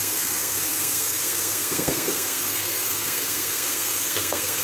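Steady hiss of chopped onions and spices frying in oil in a pan on the stove, with a couple of faint knocks about two and four and a half seconds in.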